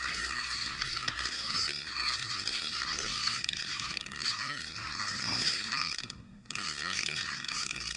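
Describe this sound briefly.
Shimano Sienna spinning reel being cranked fast as a hooked fish is reeled in.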